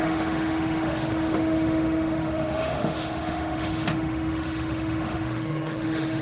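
Timber truck's diesel engine running steadily with an even hum. A few light knocks come in the first two-thirds, and a short high chirp sounds near the end.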